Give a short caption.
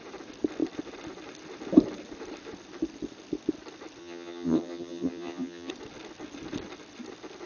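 Underwater sound picked up by a submerged camera.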